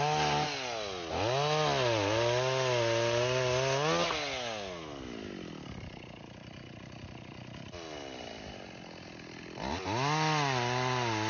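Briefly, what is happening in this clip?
Petrol chainsaw cutting through a fallen tree limb. It revs up, and its pitch sags and recovers as the chain bites into the wood.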